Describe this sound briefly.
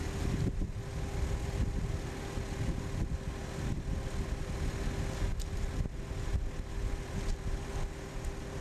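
An engine running steadily at idle: a low rumble with a constant hum that does not change.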